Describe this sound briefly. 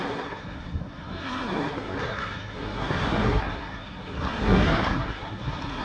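Lake water lapping on the shore with wind on the microphone.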